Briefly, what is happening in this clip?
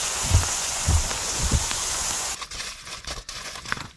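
Meat sizzling in a frying pan over a campfire, with spitting crackles.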